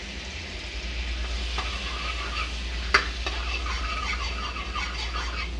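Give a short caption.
Butter melting in a little hot oil, sizzling steadily in a steel kadhai while a steel spatula stirs it, with three sharp clinks of the spatula against the pan.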